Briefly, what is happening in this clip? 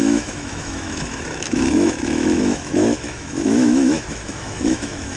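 KTM 300 XC-W TPI single-cylinder two-stroke dirt bike engine revving up and down over and over as the rider works the throttle on a tight trail.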